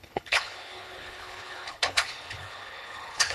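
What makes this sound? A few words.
folding machine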